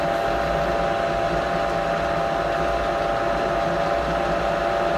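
Floor-standing drill press motor running with a steady, even hum as its bit is lowered into a wooden board.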